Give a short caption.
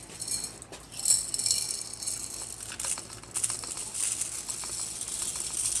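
Rapid light clicks and clinks of filter fittings and tools being handled and tightened.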